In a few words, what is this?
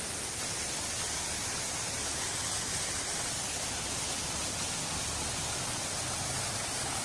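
fountain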